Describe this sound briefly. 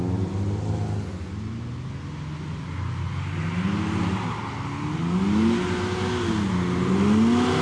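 A succession of rally cars driven hard round a tarmac circuit, their engines revving up and falling back through gear changes.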